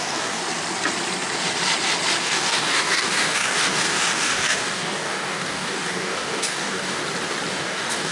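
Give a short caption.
Creek water running steadily over rocks and a small waterfall.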